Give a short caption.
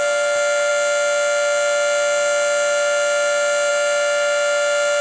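Federal Signal civil defense siren sounding a steady tone at full pitch during a test, two close notes held together, neither rising nor falling.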